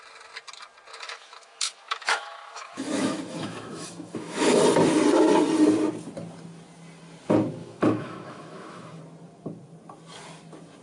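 An instrument chassis scraping as it slides out of its case, a rubbing noise lasting about three seconds. It is followed by two sharp knocks about half a second apart as the chassis bumps or is set down. There is a single sharp click about one and a half seconds in.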